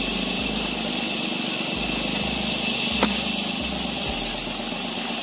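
Two axes chopping along a log to split it lengthwise, mostly as dull low thuds with one sharp chop about three seconds in, over a steady motor hum and hiss.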